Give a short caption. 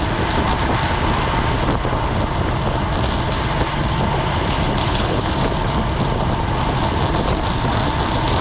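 Steady wind noise buffeting a GoPro microphone on a racing bicycle moving at speed.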